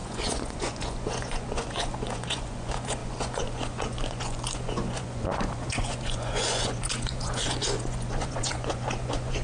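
A person biting into and chewing a Turkish kebab wrap close to a clip-on microphone: a steady run of short mouth clicks and smacks, with one sharper click about five and a half seconds in.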